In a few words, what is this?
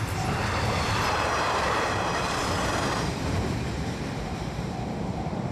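train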